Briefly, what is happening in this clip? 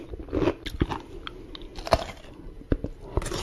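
Crisp bites and wet, crunchy chewing of whole pickled cucumbers, close to a microphone, with many irregular crunches throughout.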